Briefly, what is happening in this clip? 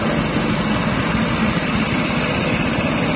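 Diesel engine of a loaded Mitsubishi Colt Diesel light truck running steadily under heavy load as it forces its way slowly through thick mud.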